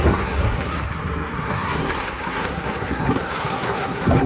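Wind buffeting the microphone, with a toy RC monster truck running over loose dirt and gravel close by. A louder gust swells about four seconds in.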